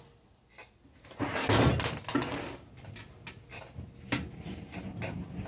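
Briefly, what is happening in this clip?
Small clicks and taps of screws and metal parts being handled on a Videojet DataFlex Plus 6420 printer during disassembly.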